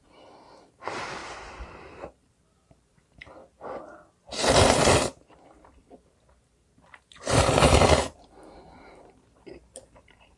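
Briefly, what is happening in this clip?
A person slurping up mouthfuls of spicy instant fried noodles, several long slurps with chewing between them. There are a few small sharp clicks as well.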